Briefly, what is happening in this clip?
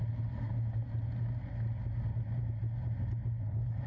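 Low, steady rumble of a bicycle being ridden on wet city streets, heard through a handlebar-mounted camera: wind and road vibration on the mount.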